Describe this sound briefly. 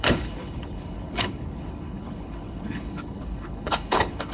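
Small sharp clicks and clinks of a hand screwdriver and screws against the metal chassis and circuit board of an induction cooktop, with wires being handled.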